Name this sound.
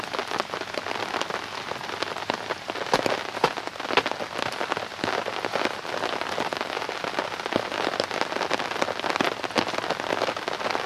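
rain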